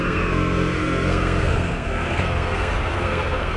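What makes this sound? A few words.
car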